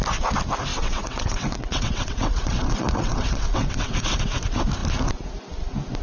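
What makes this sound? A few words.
scratching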